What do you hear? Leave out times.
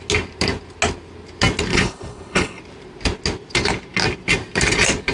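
A run of small, irregular clicks and taps, about two dozen of them, from hands working cable plugs and a foil-shielded power-supply board loose inside a metal monitor chassis.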